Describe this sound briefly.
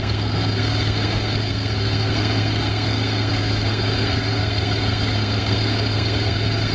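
Off-road race car's engine idling steadily while the car stands still: an even low drone with no revving.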